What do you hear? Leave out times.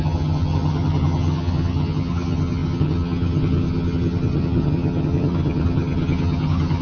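Harley-Davidson Softail Slim's air-cooled V-twin idling steadily through Vance & Hines slip-on silencers.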